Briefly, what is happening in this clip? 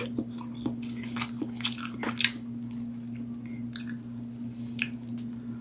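Mouth sounds of a person eating Paldo Bibimmyeon, cold spicy mixed noodles.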